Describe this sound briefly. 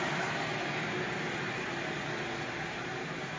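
Vacuum dust-collection system on a CNC router running steadily, with a steady motor hum under a loud rush of air. It has been switched on by the CNC controller's M8 command.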